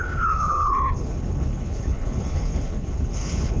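Lorry cab interior noise: the steady low drone of the engine and tyres while driving at road speed. Just after the start a single thin tone slides down in pitch over about a second.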